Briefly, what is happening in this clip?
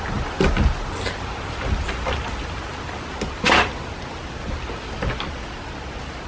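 A few short wooden knocks and thumps as dogs step and shift about on a plywood dog-house roof.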